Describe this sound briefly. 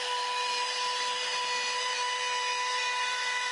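Handheld wood router running at speed while cutting a groove along an oak crossbow stock: a steady motor whine over the rasp of the bit in the wood.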